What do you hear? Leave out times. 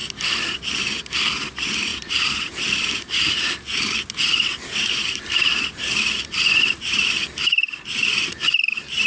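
Bow drill with a sycamore spindle turning in a sycamore hearth board under a hornbeam bearing block.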